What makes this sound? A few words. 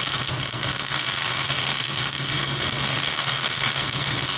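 welding arc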